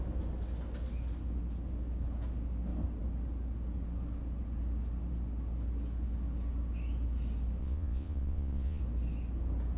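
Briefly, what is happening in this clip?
Cabin noise of an MTR East Rail Line MLR electric multiple unit (refurbished Metro-Cammell stock) running between stations: a loud, steady low rumble of wheels on rail and running gear.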